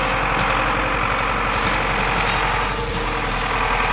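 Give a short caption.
Farm tractor's diesel engine running steadily while its front loader raises and tips a bucket of wood chips.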